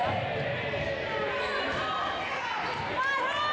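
Basketball being dribbled on a gym's hardwood floor, with high raised voices of players and spectators calling out.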